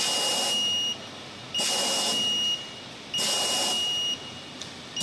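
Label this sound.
alarm buzzer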